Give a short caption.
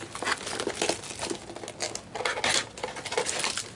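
Plastic wrapping crinkling and rustling as it is handled, with scattered sharp clicks.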